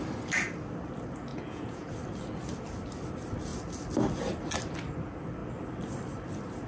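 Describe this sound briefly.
Chef's knife slicing through smoked pastrami.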